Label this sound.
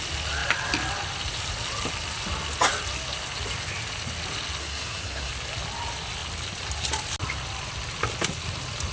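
cooking pot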